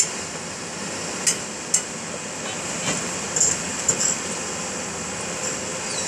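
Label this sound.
excavator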